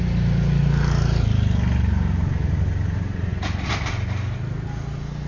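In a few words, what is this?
vehicle engine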